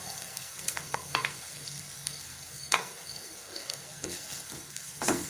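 Wooden spatula stirring ground masala paste into onions and tomatoes frying in a non-stick kadai: a light steady sizzle with a few sharp knocks of the spatula against the pan.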